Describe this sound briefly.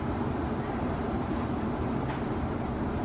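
Steady cabin noise of an Airbus A330-300 in flight: an even, low rush of airflow and engine noise that does not change in level.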